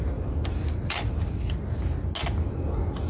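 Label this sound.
grease gun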